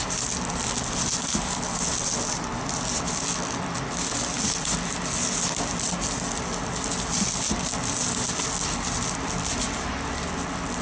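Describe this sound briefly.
Shiny tape yarn rustling and crinkling steadily with many small crackles and clicks as a metal crochet hook works single crochet stitches through it and the stiff crocheted fabric is handled.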